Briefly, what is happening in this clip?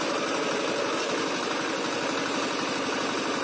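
Walk-behind power tiller's single-cylinder diesel engine running steadily under load while its rotary blades till soil.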